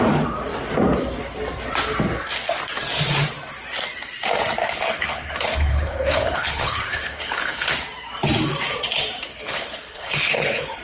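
Plastic food packets rustling and crinkling as they are handled and set onto a cabinet shelf, with light knocks of packages being put down at irregular moments.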